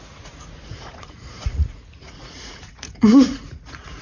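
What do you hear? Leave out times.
A person eating spaghetti.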